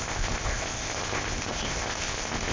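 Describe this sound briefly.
Steady rain falling: an even hiss made up of many small drop ticks.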